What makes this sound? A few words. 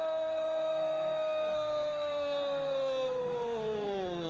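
commentator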